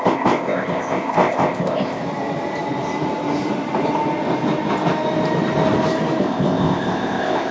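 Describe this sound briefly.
Electric passenger train heard from inside the carriage as it pulls out and gathers speed. The motor whine rises slowly in pitch over running rumble from the wheels and rails.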